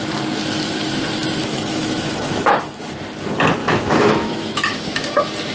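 Melted parmesan and oil sizzling steadily in a hot frying pan, then a sharp knock about two and a half seconds in, followed by a metal slotted spatula scraping and clicking against the pan as it slides under the folded escalope.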